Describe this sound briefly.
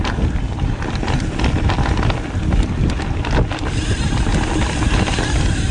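Wind rushing over a chest-mounted camera's microphone as a mountain bike rolls fast along a dirt trail, with tyre noise on the dirt and frequent clicks and knocks from the bike and the camera mount.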